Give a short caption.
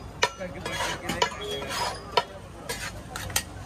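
Metal spatulas clinking and scraping against a large flat tawa griddle as a heap of pulao rice is turned and mixed.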